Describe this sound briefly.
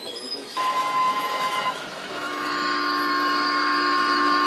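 Two horn-like steady tones.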